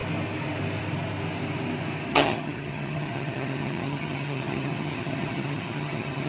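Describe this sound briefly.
A phuchka (panipuri) puri deep-frying in hot oil in a steel kadai, sizzling steadily.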